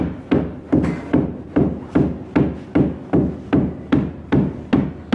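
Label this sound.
mallet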